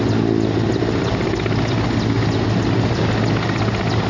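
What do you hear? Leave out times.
Large helicopter flying low overhead, its rotor and engines running with a steady, loud beat.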